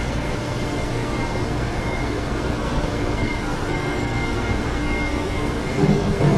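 Chocolate refining machinery, a ball mill and conching tanks driven by electric gear motors, running steadily: an even mechanical hum with a thin, high, steady whine over it, growing a little fuller near the end.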